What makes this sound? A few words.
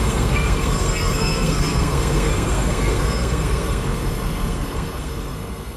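locomotive engine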